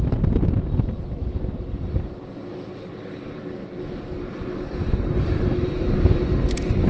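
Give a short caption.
Boeing 767-300 jet engines at takeoff thrust as the airliner starts its takeoff roll and rolls past close by: a deep rumble with a steady whine.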